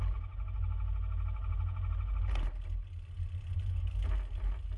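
Kitfox light aircraft's engine and newly fitted propeller running steadily, a loud low drone with two short knocks partway through.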